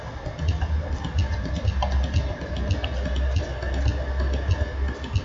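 Computer keyboard keystrokes: irregular taps, a few a second, as zeros are typed into one spreadsheet-style table cell after another.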